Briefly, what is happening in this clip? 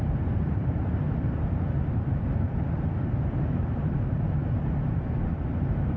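Steady, deep drone of an airliner's jet engines: an even rushing noise, heaviest in the low rumble, with no change in pitch or level.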